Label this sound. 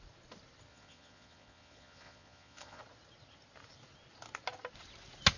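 chopping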